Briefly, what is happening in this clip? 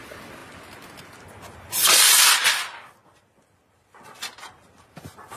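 Two sharp clanks of thin sheet-steel stove parts knocking together.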